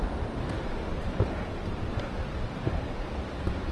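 Steady outdoor noise with a low rumble, and a few faint footsteps on stone trail steps.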